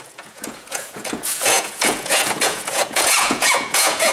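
A hacksaw cutting through an oil filter's steel canister held in a vise, with loud back-and-forth rasping strokes. They are slow and uneven for the first second or so, then settle into about three strokes a second.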